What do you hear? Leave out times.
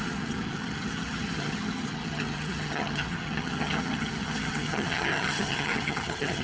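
Heavy diesel engine of earthmoving machinery running hard at a steady pitch.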